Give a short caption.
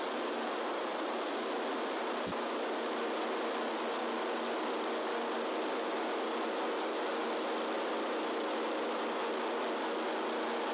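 Wood-Mizer LT10 portable bandsaw mill running steadily, its engine droning with the band blade cutting through a log as the sawhead advances.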